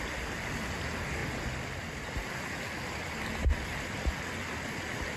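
Steady rush of flowing river water, with a few short low thumps, the loudest about three and a half seconds in.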